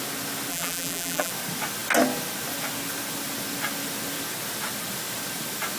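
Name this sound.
turntable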